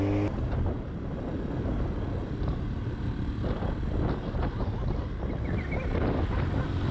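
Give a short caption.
Motorcycle engine accelerating.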